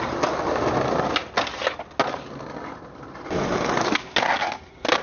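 Skateboard wheels rolling over stone paving slabs, with several sharp clacks of the board, the loudest near the end.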